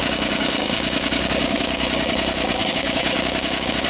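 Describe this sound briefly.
Enjomor Whippet 10cc single-cylinder side-valve glow-plug model engine running fast and steadily.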